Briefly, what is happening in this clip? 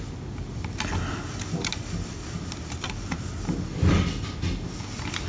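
A hard plastic phone case being pried off a phone by hand: slow fiddling with scattered sharp plastic clicks and scrapes, and a few dull knocks.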